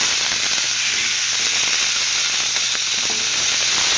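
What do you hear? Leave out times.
Beef steaks sizzling steadily as they fry in a non-stick pan, with occasional small clicks and scrapes of a fork turning them against the pan.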